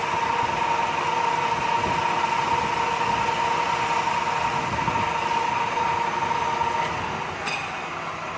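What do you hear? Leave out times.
Lathe running a turning pass on a metal bar, with a steady high whine over the machining noise.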